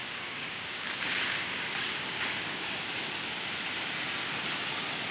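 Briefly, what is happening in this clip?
Steady, soft rushing of wind through the forest's trees and foliage.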